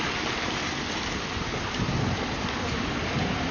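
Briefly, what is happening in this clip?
Heavy rain falling on a wet paved street, a steady hiss.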